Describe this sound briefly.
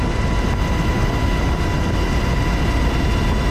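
UH-60 Black Hawk helicopter in steady cruising flight, heard from inside the cabin with the side door open: a loud, unbroken rumble of the twin turbine engines and rotor, with a constant high whine over it.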